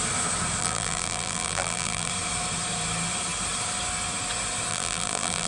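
Steady hissing background noise, with a few faint knocks near the end as potato pieces are dropped into a pot of water and pumpkin.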